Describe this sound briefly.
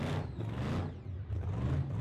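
Rock bouncer buggy's engine revving hard in repeated bursts of throttle, the pitch rising and falling, as it climbs over rocks and tires.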